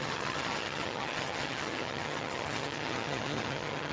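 Double-stack container freight train rolling past, a steady noise of the wagons' wheels running on the rails.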